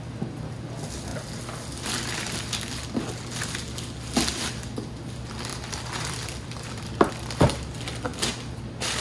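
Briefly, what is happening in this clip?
Unpacking a cardboard shipping box: plastic wrapping and packaging crinkling and rustling, with scattered knocks as box flaps and packaged items are handled and set down on the desk. A faint steady low hum runs underneath.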